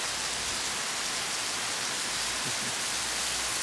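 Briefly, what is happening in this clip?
Heavy rain.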